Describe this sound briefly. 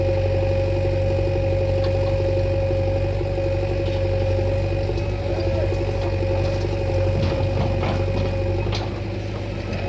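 Diesel engine idling steadily, with a constant whine above the low engine sound and a few light clicks.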